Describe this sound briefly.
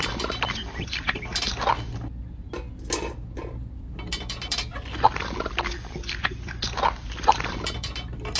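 Small motor humming steadily while small mechanical parts click and clatter at irregular intervals, some of the clicks ringing briefly.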